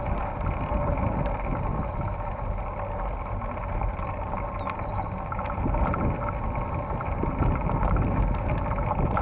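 Mountain bike riding over a dirt forest trail, heard from a camera on the bike or rider: a steady rumble of tyres and wind on the microphone, with the bike knocking and rattling over bumps a few times in the second half.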